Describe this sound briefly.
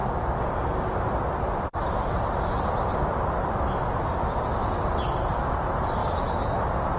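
Small woodland birds chirping and singing in quick, high, falling notes over a steady background rush.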